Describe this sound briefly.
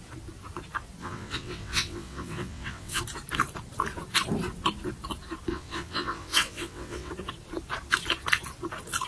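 Close-miked chewing of a crispy fried dynamite lumpia, a chili pepper wrapped in spring-roll wrapper: steady, irregular crunching and crackling of the wrapper between the teeth, with wet mouth sounds.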